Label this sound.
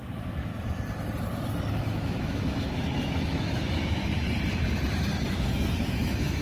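freight train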